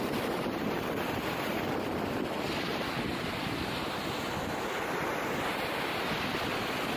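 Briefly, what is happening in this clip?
Steady wind rushing and buffeting over a phone's microphone, mixed with the wash of surf.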